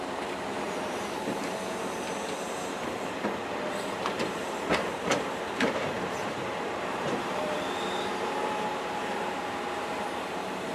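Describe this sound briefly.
Timber truck's loader crane at work: the engine driving the crane's hydraulics gives a steady whining drone whose pitch drifts a little as the crane moves. Now and then there is a sharp knock of logs striking the trailer's bunks and stakes.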